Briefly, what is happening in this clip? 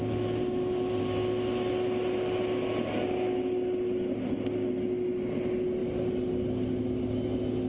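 John Deere 843J feller buncher running: a diesel engine hum under the steady whine of its spinning disc saw head.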